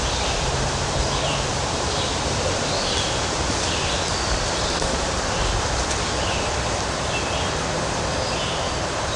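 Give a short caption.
Woodland ambience.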